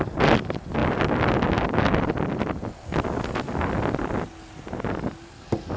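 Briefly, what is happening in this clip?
Wind buffeting the microphone of a camera on a moving bicycle, mixed with road traffic, loud and gusting for most of the stretch.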